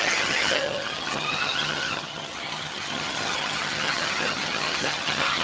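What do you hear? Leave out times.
1/8-scale electric RC buggies racing on a dirt track: a steady dense rush of motors and tyres, with thin whines that rise and fall now and then. Voices murmur in the background.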